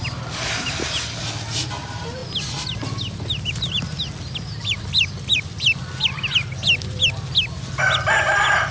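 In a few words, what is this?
duckling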